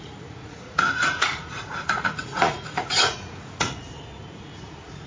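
Steel kitchen utensils clinking and rattling against each other, a quick run of knocks with a bright metallic ring, lasting about three seconds and stopping near the end. These are the stainless-steel murukku press and its parts being handled before greasing.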